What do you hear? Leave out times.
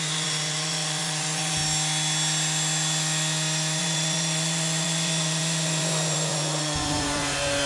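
Electric random-orbit sander running with a steady hum.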